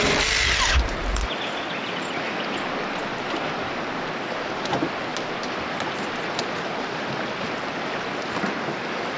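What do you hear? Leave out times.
Dry wood knocking, cracking and scraping as sticks and branches are pulled from a pile of dead timber and gathered for firewood.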